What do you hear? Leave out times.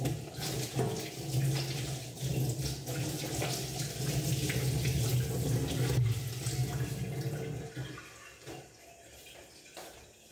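Pots and utensils clattering, with scattered knocks.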